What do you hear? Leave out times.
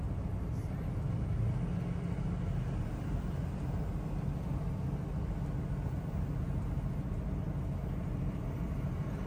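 Semi truck cruising at highway speed, heard from inside the cab: a steady low drone of the diesel engine mixed with tyre and road noise.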